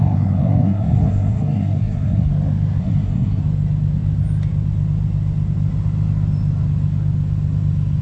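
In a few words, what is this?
car engine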